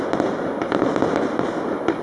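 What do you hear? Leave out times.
Fireworks display.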